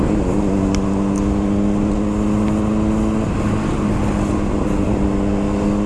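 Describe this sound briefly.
Honda CBR600RR's inline-four engine running at a steady cruise as the bike is ridden.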